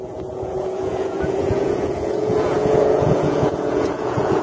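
Aerobatic plane's engine droning steadily overhead, growing louder over the first few seconds, with wind rumbling on the microphone.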